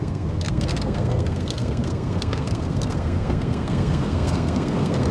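Storm wind blowing across the microphone: a loud, steady low rumble with a few light ticks scattered through it.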